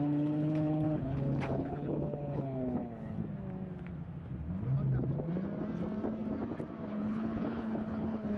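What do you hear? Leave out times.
BMW E36 M3 drift car's engine revving hard, its pitch climbing and dropping again and again through the slides.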